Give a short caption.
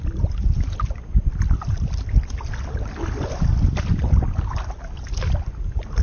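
Kayak paddle strokes: irregular small splashes and drips of water off the paddle blades, over a steady low rumble of wind on the microphone.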